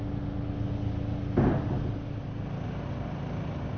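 Crane truck's engine running with a steady hum; about one and a half seconds in comes a single loud clank, the higher part of the hum stops, and the engine runs on more quietly.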